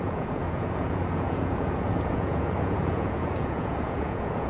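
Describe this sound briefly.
In-cabin sound of a 2005 Ford Mondeo 2.0 TDCi four-cylinder turbo diesel accelerating in fourth gear towards motorway speed: a steady engine drone under tyre and wind noise.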